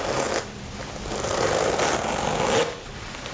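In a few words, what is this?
leather jacket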